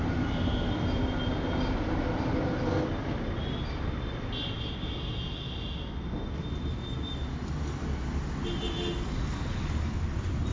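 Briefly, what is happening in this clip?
Steady mechanical running noise.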